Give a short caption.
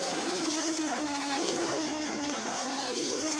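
Late Model stock cars' V8 engines racing past in a pack at full speed.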